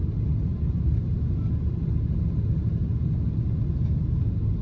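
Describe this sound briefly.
Cabin noise of a Boeing 777-300ER's GE90 engines at takeoff thrust, through the takeoff roll and into the initial climb. It is a steady, loud, deep rumble heard from inside the cabin.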